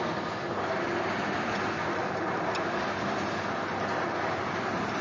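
Steady outdoor background noise: a continuous, even hum of distant road traffic.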